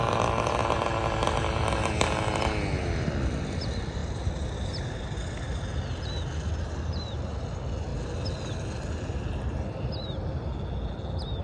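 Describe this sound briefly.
A motor vehicle drives past: its engine note builds and slowly rises in pitch.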